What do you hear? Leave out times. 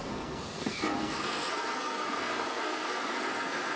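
Airbus A380 vacuum toilet system flushing on a test rig: air and waste are sucked at high speed through the long pipe towards the vacuum waste tank, making a loud, steady rushing noise.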